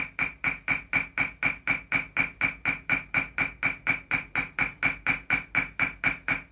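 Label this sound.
chasing hammer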